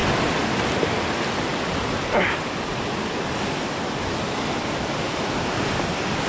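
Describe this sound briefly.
Ocean surf breaking and washing over rocks at the water's edge, a steady rushing, with wind buffeting the microphone.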